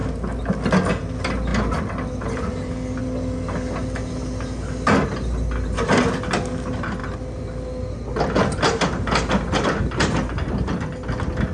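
A hydraulic excavator's diesel engine running steadily while its heavy steel demolition grab works, with repeated knocks and clatters of the grab and debris. The knocks come in a cluster near the start, singly around the middle and in a quick run in the second half.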